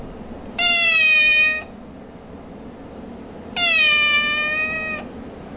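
Tortoiseshell cat giving two long, affectionate, attention-seeking meows, the second a little longer. Each starts a little higher and settles in pitch.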